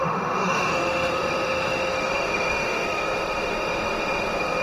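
Electric eFin fin-mounted thruster motor spinning its propeller up, its pitch rising during the first second, then running at a steady whir.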